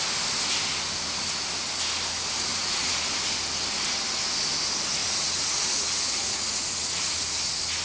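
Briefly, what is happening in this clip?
Refrigerator shredding and recycling line running: a loud, steady machinery din of motors, conveyors and air ducting, with a constant low hum under a strong hiss.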